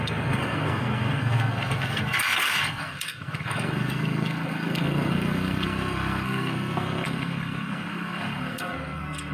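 Motorcycle clutch plates, friction plates and steel plates, being stacked by hand onto the clutch hub: light metallic clinks and clicks, with one short loud scraping rattle about two and a half seconds in. A steady low hum runs underneath.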